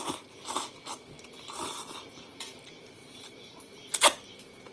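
A person slurping and chewing instant cup noodles eaten with chopsticks, in short noisy bursts, with one sharp click about three and a half seconds in. Near the end comes a low hummed "mm" of enjoyment.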